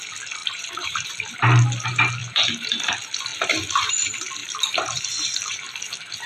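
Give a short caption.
Thick fish-curry gravy simmering in a pan, bubbling with irregular small pops and plops.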